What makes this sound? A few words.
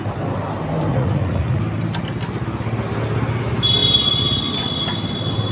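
machinery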